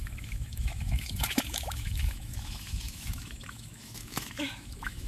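Gloved hands groping and sloshing through thick mud and shallow muddy water, with scattered wet splashes and squelches.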